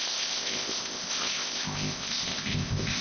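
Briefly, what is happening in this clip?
Heavy rain falling steadily, a hiss of rain on roofs and the ground during a thunderstorm.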